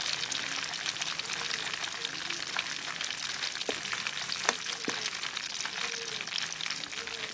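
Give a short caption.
Chicken pieces sizzling and crackling steadily in hot oil in a steel wok, with a few sharp clicks. The pieces are done after seven minutes a side and are being lifted out.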